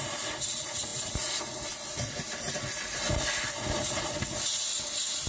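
Can of compressed air hissing through its thin straw nozzle, blowing compacted fabric lint out from under the removed throat plate of an industrial straight stitch sewing machine, with a few light knocks.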